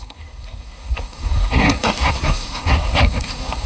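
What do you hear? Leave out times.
Hammer driving a nail into cedar framing.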